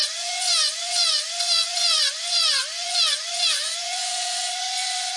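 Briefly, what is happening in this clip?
Angle grinder mounted in a jig comes up to speed with a high whine.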